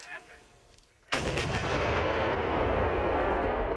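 A battery of 2S19 Msta-S 152 mm self-propelled howitzers firing a volley: a sudden, very loud blast a little over a second in, followed by a sustained rumble.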